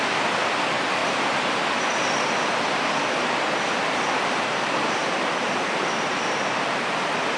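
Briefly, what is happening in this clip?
Steady, even hiss of indoor background noise, with no distinct events.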